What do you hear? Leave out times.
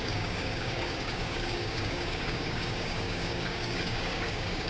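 Thick ground-onion masala paste simmering and bubbling steadily in a steel kadai on a low gas flame, cooking down to the point where the oil separates.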